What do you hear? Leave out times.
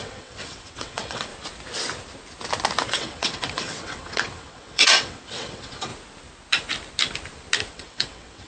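Handling noise from a SIM card pack and a Nokia 100 phone being worked by hand.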